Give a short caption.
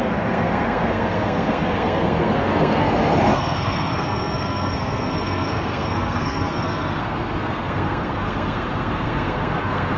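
Steady outdoor rumble of distant engines and traffic.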